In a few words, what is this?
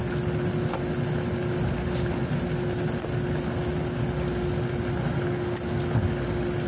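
engine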